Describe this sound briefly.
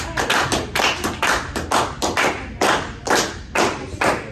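Hands clapping.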